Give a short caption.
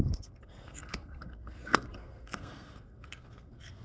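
Keys and metal door-lock parts jangling and clicking as they are handled.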